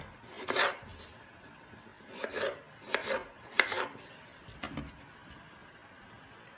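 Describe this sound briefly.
Kitchen knife slicing a peeled raw potato on a wooden cutting board.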